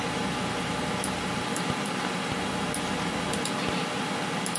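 Steady hum of a running Packard Bell Legend 818CDT desktop computer, with faint, scattered clicks, about eight, some in quick pairs.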